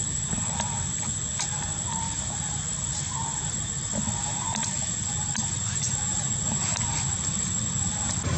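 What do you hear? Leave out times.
Insects droning on one steady high-pitched note.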